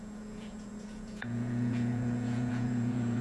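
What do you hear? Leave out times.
Microwave oven starting to heat: a faint hum.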